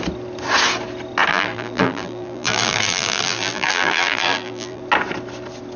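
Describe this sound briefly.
A deck of oracle cards being shuffled by hand.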